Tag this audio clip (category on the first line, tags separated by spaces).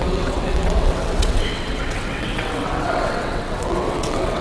Soundscapes > Indoors
effects elevator sound